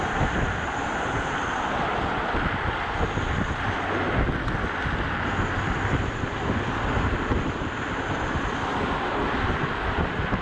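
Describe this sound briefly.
Steady wind noise rushing over the microphone of a rider on a Dualtron electric scooter at speed, with street traffic mixed in.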